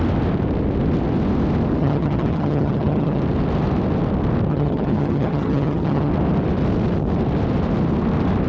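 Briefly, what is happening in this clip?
Aerolite 103 ultralight in level flight: steady wind rushing through the open cockpit mixed with the drone of its engine, with heavy wind buffeting on the microphone.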